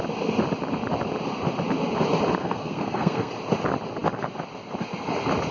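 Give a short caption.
Passenger train running at speed: a steady rumble of the carriage on the track mixed with wind rushing past the microphone at an open window.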